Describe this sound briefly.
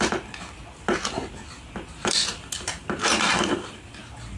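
Hands prying at a white 3D-printed PLA bracket to pop its printed pieces out: a scatter of small plastic clicks and scrapes.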